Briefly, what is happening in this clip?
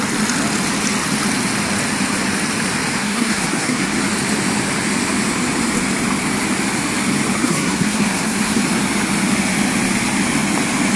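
Running water: a steady rush that grows gradually louder.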